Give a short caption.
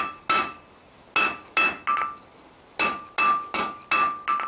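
Hand hammer striking a glowing bar of square mild steel on an anvil to chamfer its edges. The blows come in quick groups of three to six, with short pauses between groups. Each blow sets the anvil ringing with a clear metallic tone.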